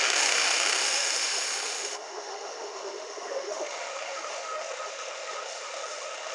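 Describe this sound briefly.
Wood lathe running with turning tools cutting a spinning pine blank.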